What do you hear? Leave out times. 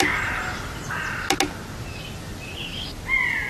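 Birds chirping and calling.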